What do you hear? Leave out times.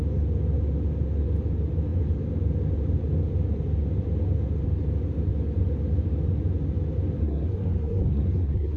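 Steady low rumble of engine and airflow noise inside an Airbus A319's passenger cabin in climb.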